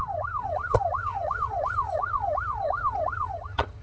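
Police siren in yelp mode, its pitch swooping rapidly up and down about three times a second, cutting off shortly before the end. A single sharp click sounds about a second in.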